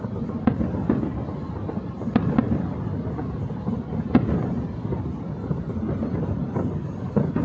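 Aerial fireworks display: a continuous rumble of booming bursts, with sharper bangs standing out every second or two.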